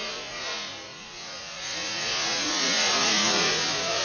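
Lycopodium (club moss) spore powder burning in a line along the floor: a rushing hiss of flame that builds over about three seconds and begins to fade near the end.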